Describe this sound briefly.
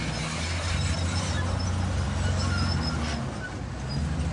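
Komatsu D51PX crawler bulldozer's diesel engine working hard and steady, easing off briefly a few times, with high metallic squeaks throughout.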